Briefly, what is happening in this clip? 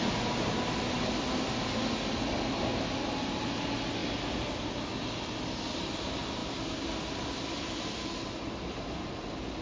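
A 0 Series Shinkansen train pulling out along the tracks: steady rolling and running noise with a faint motor whine that rises slowly in pitch as it gathers speed, the whole sound fading steadily as the train draws away.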